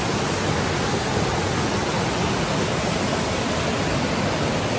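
Steady rush of a woodland waterfall pouring down a rocky cascade into a fast-flowing creek, an even, unbroken wash of water noise.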